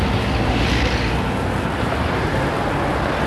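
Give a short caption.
Steady rumble of city street traffic.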